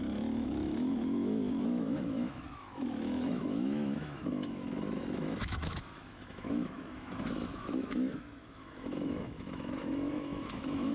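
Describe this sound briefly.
Dirt bike engine running under load as the bike pulls away from a stop and climbs a rocky trail.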